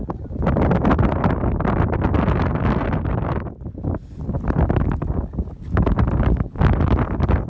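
Strong wind buffeting the microphone in gusts, a heavy low rumble with brief lulls about halfway through and shortly before the end.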